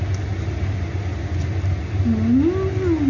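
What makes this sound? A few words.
person humming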